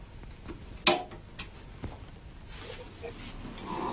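A sharp click about a second in, followed by a few fainter ticks, as the motorized Ambu-bag ventilator is started.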